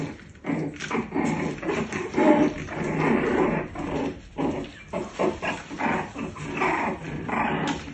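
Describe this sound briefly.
Two puppies play-fighting, giving small, repeated growls in short bursts.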